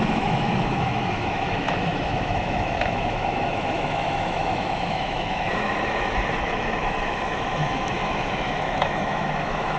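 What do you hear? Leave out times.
Steady, muffled drone of a boat motor carried through the water, with faint whining tones over a dense hiss.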